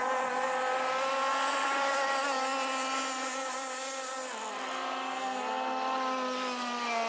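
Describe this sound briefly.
Ossi F1 RC racing powerboat's engine running at high revs as the boat races across the water.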